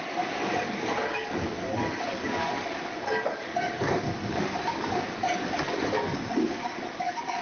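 Cattle crowding through a dip race: a continuous clatter of hooves and knocks against the race, with a hiss of water.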